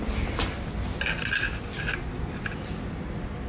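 Light metallic clinks and taps of a steel locking C-clamp with welded-on C-channel jaws being set against a motorcycle clutch: a sharp click about half a second in, a short run of ringing clinks soon after, then a few lighter ticks.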